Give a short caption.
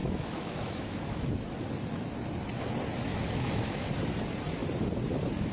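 Cyclone-force wind rushing through palm trees and other trees, loud and steady, with the wind buffeting the microphone.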